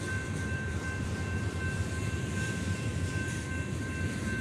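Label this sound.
freight train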